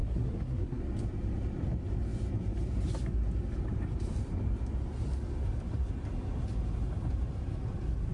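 Steady low rumble of a car's engine and road noise, heard from inside the cabin while driving slowly.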